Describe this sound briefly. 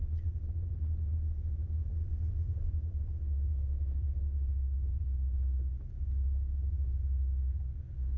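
Off-road vehicle climbing a rough dirt track at low speed.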